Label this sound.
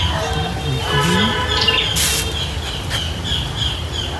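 rooster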